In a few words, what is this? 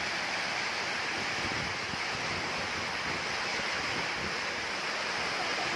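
rushing water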